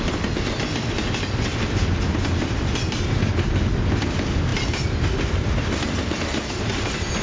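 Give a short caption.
Double-stack intermodal container train rolling past: a steady rumble of the freight cars, with the wheels clacking over the rail joints.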